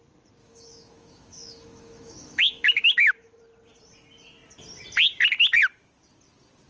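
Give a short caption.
Red-whiskered bulbul singing.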